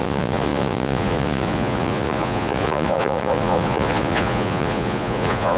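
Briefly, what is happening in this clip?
Crickets chirping.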